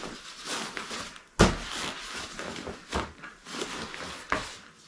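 Nylon rucksack fabric rustling and scraping as a folded foam sleeping pad is pushed into the pack's side pocket. There is a sharp thump about one and a half seconds in and lighter knocks a little later.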